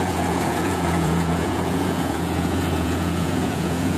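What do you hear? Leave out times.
Rice combine harvester's engine and threshing machinery running steadily at close range: a constant low hum with even mechanical noise.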